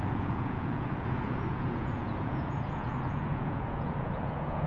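Embraer E190 airliner on final approach, its twin turbofan engines giving a steady jet roar. A few faint high bird chirps sound over it about two to three seconds in.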